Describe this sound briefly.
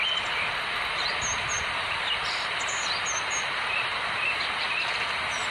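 Outdoor ambience: a steady hiss of background noise with frequent short bird chirps scattered through it.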